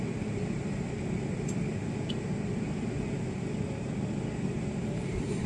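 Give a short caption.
Steady low rumble of street traffic with a constant low hum, and a few faint ticks.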